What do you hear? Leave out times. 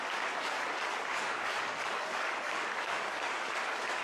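Large audience applauding, many hands clapping in a steady, sustained ovation.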